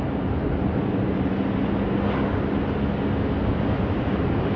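Steady engine and road noise of a moving car, heard from inside the cabin, with a steady low hum.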